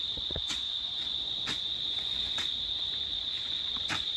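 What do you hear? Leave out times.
Insects shrilling together on one steady high pitch without a break, with a few faint clicks scattered through it.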